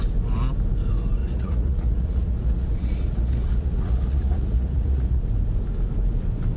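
Steady low rumble of a car's engine and tyres on a snow-covered road, heard from inside the cabin while driving.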